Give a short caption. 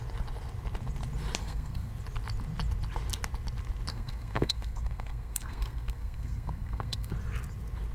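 Close-miked chewing and mouth sounds of someone eating soft strawberry cream sponge cake, with scattered small clicks of a fork.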